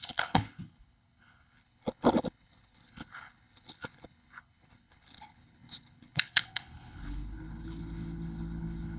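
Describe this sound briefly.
Light plastic clicks and taps from a slime container and a small glitter vial being handled.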